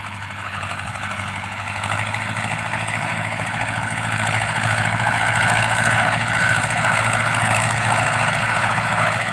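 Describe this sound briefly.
Ford 6640 farm tractor's diesel engine running steadily under load with a harsh exhaust note as it pushes soil to level a field.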